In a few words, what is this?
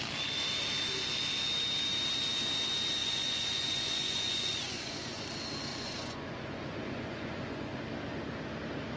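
cordless ratchet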